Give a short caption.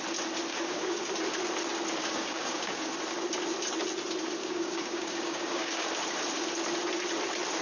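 Storm heard from inside a sailboat's cabin: a continuous rushing noise with a steady low hum running through it, swelling and easing, and scattered small clicks and knocks.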